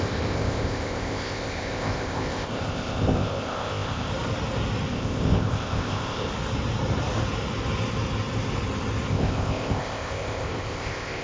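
New Holland combine harvester and John Deere tractor working side by side, their diesel engines and machinery running steadily at close range.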